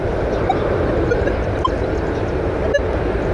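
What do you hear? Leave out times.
Minelab Manticore metal detector chattering: about six scattered short beeps at varying pitches.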